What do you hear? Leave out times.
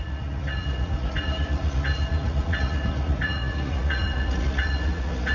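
Diesel freight locomotives passing close by.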